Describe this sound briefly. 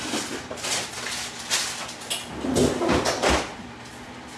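Off-camera kitchen handling.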